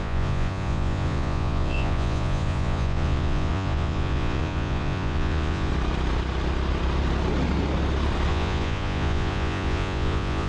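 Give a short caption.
Motorcycle being ridden on the road.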